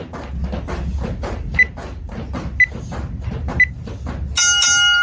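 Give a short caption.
Battle ropes slapping the gym mat in a quick, even rhythm over a low rumble.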